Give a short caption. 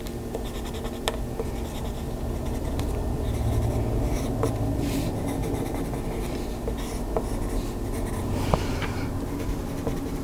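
Coloured pencil strokes scratching steadily on paper, a Derwent Lightfast pencil layering over colours already laid down, with a steady low hum underneath.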